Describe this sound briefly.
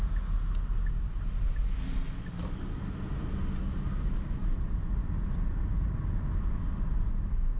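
A car driving on town streets, heard from its dashboard: a steady low rumble of engine and road noise.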